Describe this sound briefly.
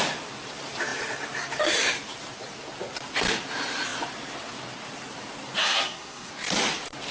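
Two cats sparring.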